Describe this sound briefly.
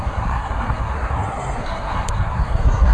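Wind rumbling on the microphone, uneven and low, with a few faint high chirps.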